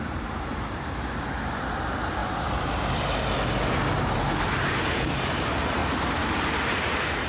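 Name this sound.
car traffic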